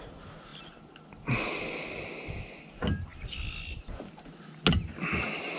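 Handling noises while unhooking a fish in a kayak: two rustling hisses of about a second each, around one and a half seconds in and near the end, with a couple of sharp knocks in between.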